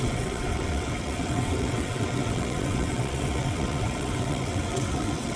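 Chinese diesel air heater's fan running steadily during its start-up cycle, with the glow plug heating and the fuel pump not yet pumping.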